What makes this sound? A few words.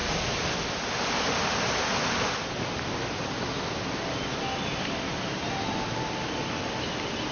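waterfall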